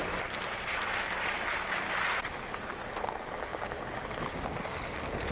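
Hyundai Porter 4WD truck's tyres rolling over a wet gravel road: a steady hiss of tyre noise and water spray, with the truck's engine running underneath. About two seconds in, the upper part of the hiss drops away.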